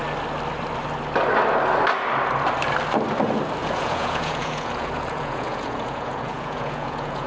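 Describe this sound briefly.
Water circulated through a pipe test fixture pouring out into a sump tray, a steady rushing wash over a low steady hum.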